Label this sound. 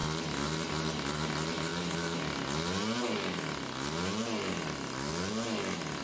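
model engine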